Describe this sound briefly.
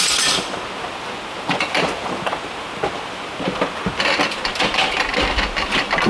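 Pieces of cut wood knocking and clattering together as they are handled in a wheeled cart.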